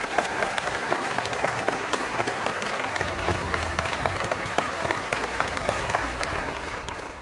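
Crowd applauding, dense steady clapping that fades out near the end.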